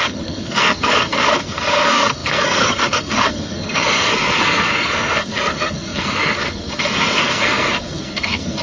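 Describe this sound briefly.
Wood lathe running while a hand-held turning tool cuts a spinning wooden blank, a loud, steady scraping hiss of shavings coming off. It breaks off again and again in short pauses as the tool is lifted and set back on.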